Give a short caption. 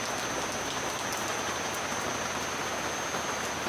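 Steady rain falling.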